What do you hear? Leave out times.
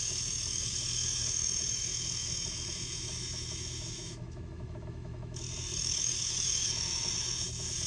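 Rikon mini wood lathe running with a steady motor hum while a turning tool cuts the spinning pine blank, the cuts heard as hissing.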